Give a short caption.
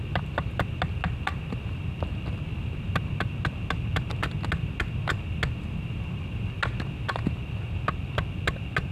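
Small axe hewing a split wooden board held upright.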